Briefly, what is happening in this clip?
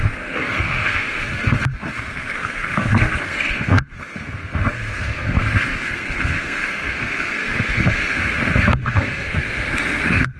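Ocean surf washing and breaking in the shallows.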